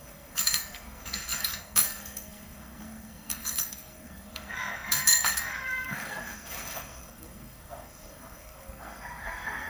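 Sharp clicks and clatter of small household objects being picked up and handled, loudest about half a second in, one and a half seconds in and again about five seconds in. A drawn-out, wavering animal call sounds in the background from about four and a half seconds in, with a fainter one near the end.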